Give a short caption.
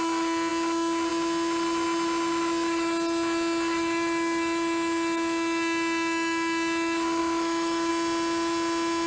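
Model airplane's motor and propeller running at steady throttle, heard close up from the onboard camera as a loud, constant whine.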